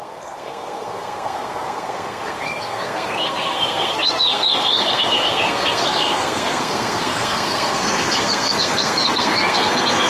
Two carriage diesel train heading down from Kirkby Stephen station towards Appleby. Fredorded with two mics for the footbridge. Pearl MS-8, Teninga parabolic, SD Mix Pre 10t. Part of a set of sounds recorded and mixed by Dan Fox into a sound mosaic of the Westmorland Dales.
North West England, England, United Kingdom, 17 May 2022, 11:19